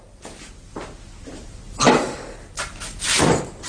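Several knocks and thumps, with a sharp bang about two seconds in and a short rushing burst about a second later.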